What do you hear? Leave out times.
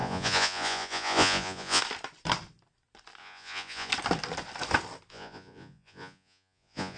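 Clear plastic packaging crinkling and crackling as an action figure is worked out of its box and plastic tray, in three bursts with short pauses between them.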